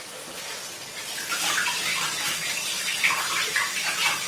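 Water running from a kitchen tap, splashing irregularly as hands are washed under it; it gets louder about one and a half seconds in.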